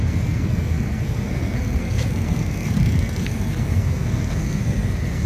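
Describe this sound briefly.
Steady low rumble of distant road traffic, with a few faint ticks.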